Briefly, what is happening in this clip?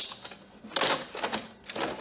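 Plastic clicks and knocks from a desktop printer's casing and front tray as it is wiped and handled with a cloth.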